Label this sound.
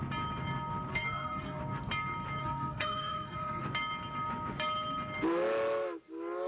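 train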